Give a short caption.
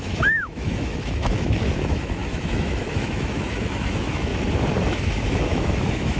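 A sled sliding fast over icy ground: a steady rushing scrape of the sled on the ice mixed with wind buffeting the microphone.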